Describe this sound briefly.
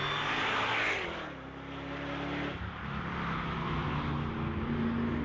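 Supercharged 5.4-litre V8 engines of Mercedes-Benz CLK DTM AMG coupés accelerating hard past. The engine note climbs with the revs and drops sharply again and again at gear changes or lifts, across several passes cut one after another.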